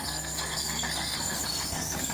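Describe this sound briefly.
Crawler tractor's diesel engine running steadily under load as it drags a deep single-furrow plough through the soil, with high, scratchy squeaking from the steel tracks above the engine's low hum.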